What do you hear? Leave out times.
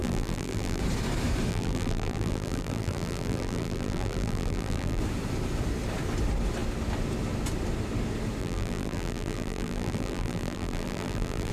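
Mitsubishi Fuso Fighter truck's diesel engine running steadily while driving, with tyre noise on a wet road, heard from inside the cab.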